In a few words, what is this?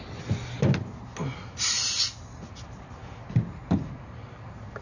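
compression tester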